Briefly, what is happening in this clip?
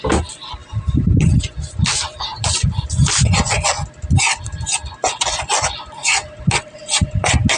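Metal spoon stirring and folding thick banana-fritter batter in a bowl: wet squelching with irregular scrapes and knocks of the spoon against the bowl.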